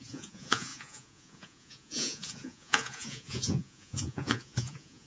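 Fingers peeling open a rambutan's hairy red rind: irregular small clicks, crackles and tearing.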